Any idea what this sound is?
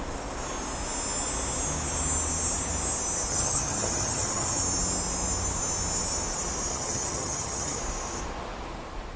Soundscapes > Nature
Cicadas W breeze 2
Field recording of cicadas with the wind rustling branches